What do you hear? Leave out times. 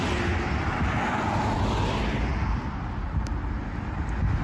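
Street traffic: cars passing close by on the road alongside.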